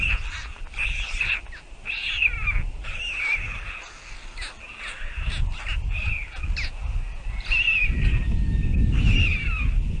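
Short, harsh bird calls repeated about once or twice a second, each falling quickly in pitch, over a low rumble that comes and goes.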